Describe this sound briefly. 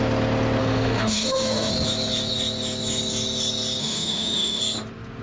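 CAT 262D skid steer's diesel engine running while its auxiliary hydraulics drive a scissor-lift attachment.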